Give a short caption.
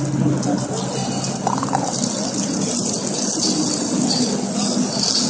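Inline skate wheels rolling and scraping on rough concrete as the skater weaves backwards through a cone slalom, a steady rushing noise with no breaks.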